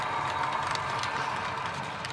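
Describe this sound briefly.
HO-scale model freight cars rolling over the track with a steady rumble and scattered clicks at the rail joints.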